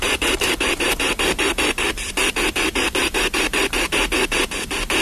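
Radio static from a speaker doing a spirit-box style radio scan, the hiss chopped into quick even pulses, about five a second, as it sweeps.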